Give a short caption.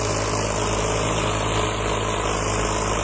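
Diesel engines of a Farmtrac 60 tractor and a Swaraj tractor running together under load as the Farmtrac tows the stuck Swaraj and its loaded trolley on a chain.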